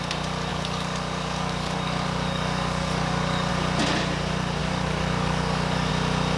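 Briggs & Stratton 6.5 HP single-cylinder engine running steadily on a hydraulic log splitter as the ram forces an oak log onto the wedge. The wood gives several sharp cracks as it splits, the loudest about four seconds in.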